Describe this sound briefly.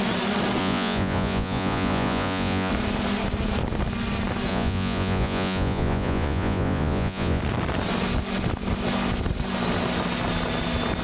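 Quadcopter drone's motors and propellers whirring steadily in flight, with wind rushing over the microphone.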